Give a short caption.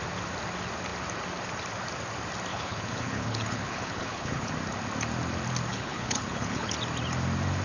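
Steady rushing of a river flowing close by.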